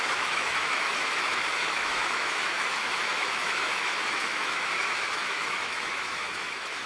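Theatre audience applauding, a steady dense clapping that dies away near the end.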